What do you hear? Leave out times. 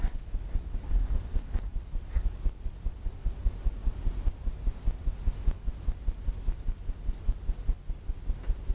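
A deep, steady rumble that pulses rapidly and evenly.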